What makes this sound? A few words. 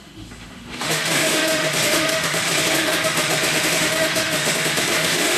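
motorcycle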